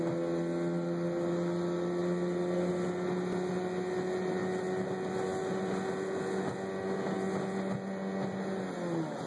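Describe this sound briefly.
Outboard motor of a small aluminium boat running at a steady cruising speed, its pitch creeping up.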